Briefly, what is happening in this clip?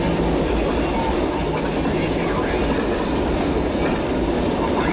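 Norfolk Southern double-stack intermodal freight train rolling past: a steady, loud rumble of container well cars with the clickety-clack of the wheels on the rails.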